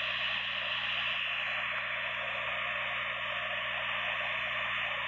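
Case backhoe loader's diesel engine running steadily and loudly.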